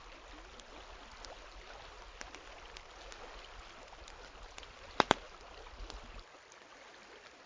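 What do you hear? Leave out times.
Steady rush of a flowing stream, with scattered crackles and pops from the campfire under the grill and a few sharp clicks.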